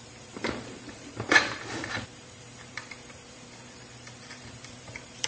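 Small handling sounds as a jumper wire is fitted to the screw terminals of a SICK UE43-3MF safety relay with a small screwdriver. There is a click about half a second in, then a short rustle of wire and tool near two seconds, and a few faint ticks later.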